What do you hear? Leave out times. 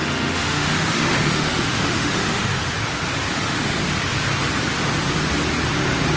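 Heavy rain falling steadily, with cars pushing through knee-deep floodwater and a low rumble of engines and water beneath.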